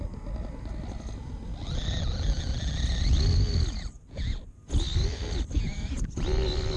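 Radio-controlled rock crawler's electric motor and gears whining, the pitch rising and falling with the throttle, over a low rumble. The whine cuts out briefly about halfway through and again a second or so later.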